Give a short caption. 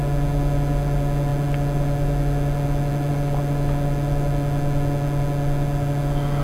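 Steady electrical hum with a stack of overtones in a Tesla Model S cabin while the car supercharges, with a couple of faint ticks.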